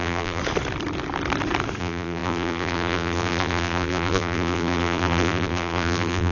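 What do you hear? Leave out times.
Rain pattering steadily on the fabric of a small one-person tent, heard from inside, with the crinkle of plastic food packets being handled.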